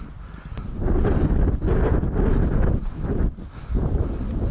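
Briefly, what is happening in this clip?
Wind buffeting the microphone, with footsteps and rustling through dry scrub as people walk uphill; the noise comes in uneven surges.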